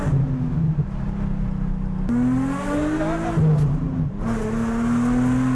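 Nissan 350Z's naturally aspirated 3.5-litre V6 accelerating hard, heard from inside the cabin. The engine note climbs, falls back twice as gears change, and climbs again each time.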